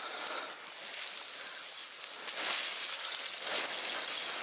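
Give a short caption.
Footsteps crunching and sliding on a slope of loose gravel and stones, small stones clinking underfoot, with several heavier crunches.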